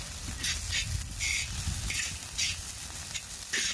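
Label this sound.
spatula scraping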